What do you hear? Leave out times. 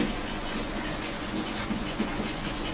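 Chalk writing on a chalkboard: faint scratching strokes and light taps of the chalk as a word is written out.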